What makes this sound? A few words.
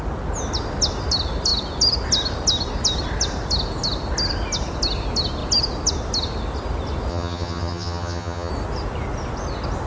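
songbird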